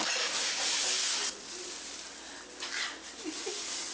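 Packaging handling: a loud rustling and scraping rush for about a second and a half as a countertop air-fryer oven, wrapped in a plastic bag and styrofoam end caps, is pulled out of its cardboard box, then quieter rustling as it is lifted.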